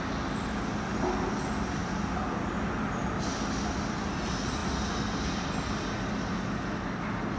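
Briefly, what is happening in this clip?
Steady low rumble of background noise with a constant hum, unchanging throughout.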